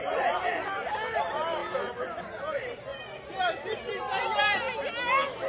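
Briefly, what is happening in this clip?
Excited crowd chatter: many people talking and exclaiming at once in overlapping voices.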